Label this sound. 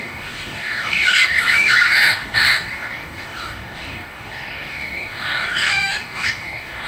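parrot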